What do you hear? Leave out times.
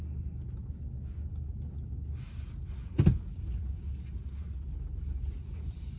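Taxi road noise heard from inside the cabin: a steady low rumble.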